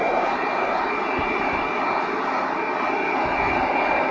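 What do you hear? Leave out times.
Piranha PVC-4004 12-volt handheld car vacuum cleaner running steadily: a high motor whine over rushing air as its crevice nozzle sucks along the gap in a fabric car seat.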